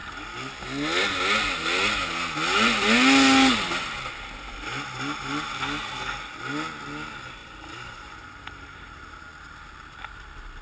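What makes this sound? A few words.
snowmobile engine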